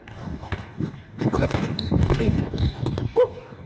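Basketball dribbled hard on a hardwood gym floor, a few bounces and then a quick run of them in the middle, with brief high sneaker squeaks on the court near the end.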